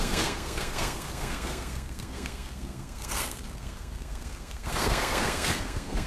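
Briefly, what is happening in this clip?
Irregular soft rustles and scuffs of a handheld camera being carried and moved about, with a steady hiss underneath.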